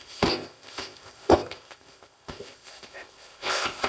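Cardboard box being handled and opened: a few light knocks and taps of cardboard in the first couple of seconds, then rustling of the contents near the end as the lid comes open.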